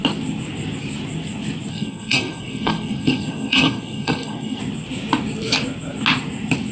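Spoon stirring a thick mix of chopped boiled egg, egg white, spices and flour in a plate, with scattered clinks and scrapes of the spoon against the plate, about once a second.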